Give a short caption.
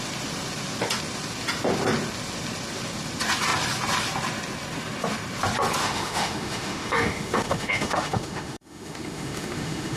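Wooden spoon stirring dry basmati rice in a stainless steel pan, the grains rustling and scraping against the metal in bursts, over a faint steady sizzle.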